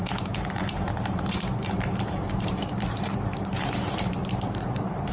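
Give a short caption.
Foil wrapper of a Pokémon booster pack crinkling and rustling as it is opened by hand and the cards are pulled out.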